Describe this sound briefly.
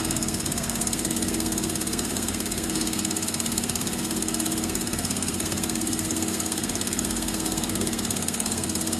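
EPS916 common-rail injector test bench running: its drive motor and high-pressure pump turn at 600 rpm, holding 135 MPa on a Denso injector during a flow measurement.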